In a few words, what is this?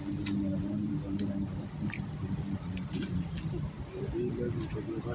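insects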